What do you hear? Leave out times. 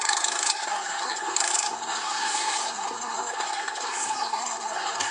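Huina 1592 RC excavator's electric motors whining steadily as it works its arm and bucket, with a lower motor note that cuts in and out as different functions start and stop.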